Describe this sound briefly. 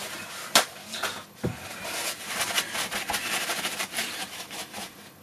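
Flux residue being scrubbed off a motherboard's freshly soldered joints. There are a few short, loud rustling bursts first.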